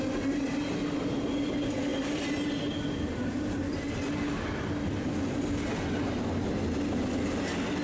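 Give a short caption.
Double-stack intermodal freight cars rolling past close by: a steady loud rumble of steel wheels on rail with scattered clicks.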